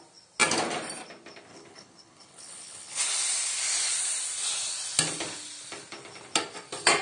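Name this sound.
spoon in pan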